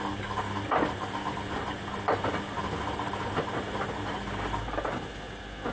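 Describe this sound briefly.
Front-loading washing machines tumbling a wet delicate wash: water sloshing and laundry flopping in the drums.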